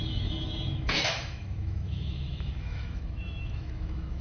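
Precihole PX100 Achilles PCP air rifle firing a single .177 pellet about a second in: one sharp, loud shot with a brief tail, over a steady low background hum.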